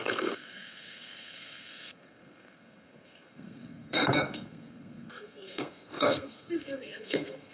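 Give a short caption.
Welch's grape soda poured into a ceramic cup, the pour rising in pitch.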